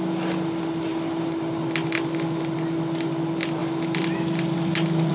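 Coal forge with sparse sharp crackles and clicks over a steady low hum.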